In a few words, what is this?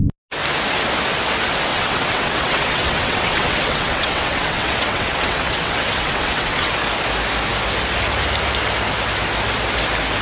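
TV static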